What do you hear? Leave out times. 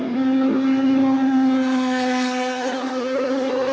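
Racing car engine at high revs, its pitch climbing and falling again and again as it runs through the gears and lifts off.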